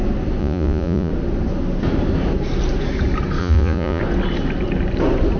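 Tea poured from a pot into a small ceramic cup, the stream of liquid splashing as the cup fills, over a steady low rumble.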